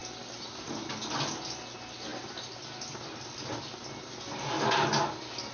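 Pork and chicken adobo simmering in a wok on a gas burner, bubbling with small scattered pops as it braises to tenderise the meat. A brief louder rush of sound rises and fades about four and a half seconds in.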